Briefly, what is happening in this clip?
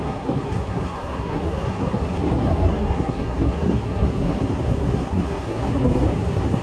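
Crawler bulldozer's diesel engine running steadily under load, with the rhythmic metallic clatter of its steel tracks.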